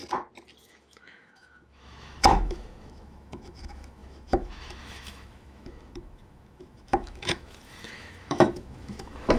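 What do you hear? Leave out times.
Scattered sharp knocks and taps of wood and hand tools being handled on a workbench, with a few short scraping strokes in between.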